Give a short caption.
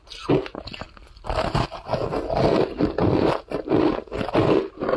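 Matcha-dusted shaved ice being bitten and chewed: fast, steady crunching all through.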